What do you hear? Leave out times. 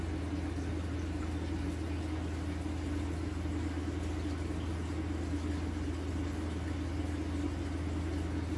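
Steady low mechanical hum of running aquarium equipment, with an even faint hiss over it, holding unchanged throughout.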